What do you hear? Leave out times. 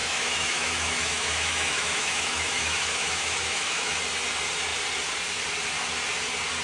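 Water running hard from a hose through a tube into a balloon in a toilet bowl.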